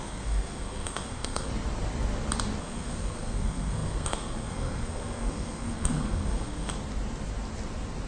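Sparse, faint clicks of a computer keyboard and mouse, single or in pairs with pauses between, over a steady background hiss.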